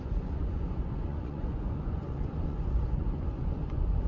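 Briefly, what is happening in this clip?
Cabin noise of a 2007 Toyota 4Runner V8 cruising at about 50 mph: a steady low rumble of tyres, road and engine.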